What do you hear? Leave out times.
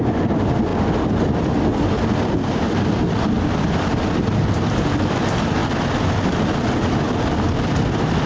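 Heavy rain pouring steadily in a thunderstorm, an even, unbroken hiss with strong low-end noise underneath.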